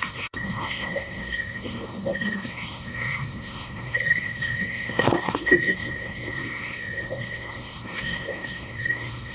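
Night chorus of insects: a steady shrill high drone with a rapid pulsing chirp lower down. A couple of sharp clicks come a little past halfway.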